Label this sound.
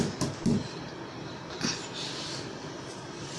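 body movement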